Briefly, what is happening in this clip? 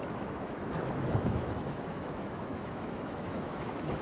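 Rushing whitewater rapids around a moving canoe, with wind buffeting the microphone and a few short low thumps.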